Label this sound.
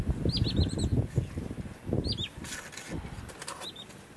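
bird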